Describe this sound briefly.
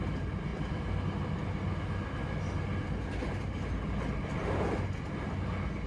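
Hankyu 7300 series electric train running at speed: wheels clattering over rail joints under a steady hum, with occasional brief clicks.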